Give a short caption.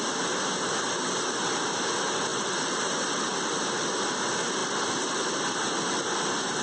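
BPM-5 bipropellant rocket engine firing on a static test stand: a loud, steady rushing noise that holds unchanged throughout its burn.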